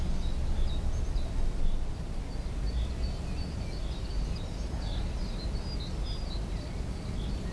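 Wind buffeting the microphone in a steady low rumble, gusting harder about one and a half seconds in, with small birds twittering in short high chirps.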